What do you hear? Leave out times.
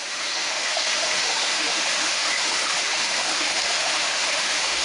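Small mountain stream spilling down a rocky cascade into a pool.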